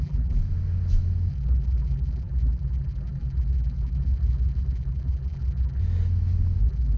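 2008 Jeep Wrangler's 3.8-litre V6 idling steadily with a low rumble. It is misfiring on cylinders 2 and 5 because a faulty engine computer (PCM) driver no longer grounds the coil 2 control circuit.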